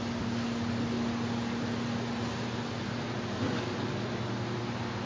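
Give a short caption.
Steady mechanical hum and rush, like a kitchen fan running.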